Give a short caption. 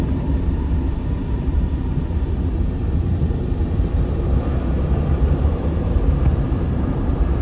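Steady low road and engine rumble inside a car cruising on a freeway.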